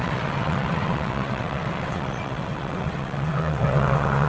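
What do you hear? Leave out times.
Freight train's empty double-stack intermodal well cars rolling past, with steady wheel rumble and clatter over the rail and a faint high wheel squeal.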